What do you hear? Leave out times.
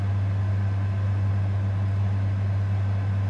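A steady low hum running unchanged throughout.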